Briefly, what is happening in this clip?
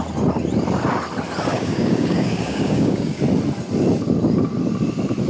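Arrma Talion brushless electric RC car driving through dry leaves, its motor and tires churning the leaves in irregular surges.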